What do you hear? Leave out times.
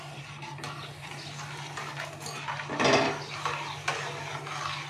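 A spatula stirring and scraping semolina as it thickens in a steel kadai.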